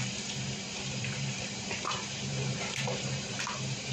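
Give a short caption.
A spatula stirring rice and hot water in a large stainless-steel pot: faint, scattered taps and scrapes against the pot over a low steady hum.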